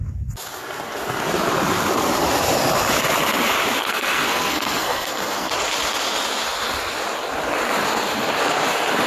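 Plastic ice-fishing sled sliding over lake ice, a steady scraping hiss that swells and eases, with a few sharp clicks in the middle.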